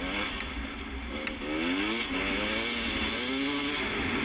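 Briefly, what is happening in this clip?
Beta RR 300 enduro bike's single-cylinder two-stroke engine through a full FMF exhaust, revving up and down over and over as it is ridden.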